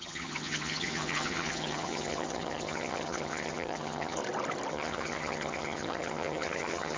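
Water pouring and splashing in a steady rush, fading in quickly at the start and cutting off abruptly at the end.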